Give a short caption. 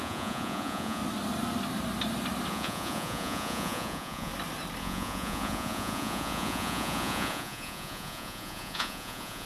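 JCB backhoe loader's diesel engine running under load while digging and loading soil, its revs rising and falling.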